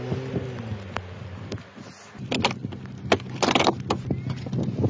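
Metal hand tools clattering and clinking as they are lifted out of a car's moulded tool tray, over a steady low hum.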